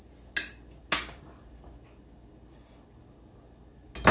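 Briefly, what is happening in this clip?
Scattered clicks and knocks as a flip waffle maker is opened and a cooked waffle is lifted out with a fork and set on a glass plate.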